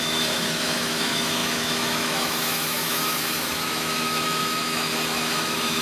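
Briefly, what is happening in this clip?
CNC router spindle cutting a wooden panel: a steady high machining hiss over a constant machine hum.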